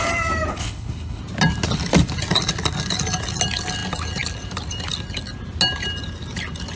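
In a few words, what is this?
rooster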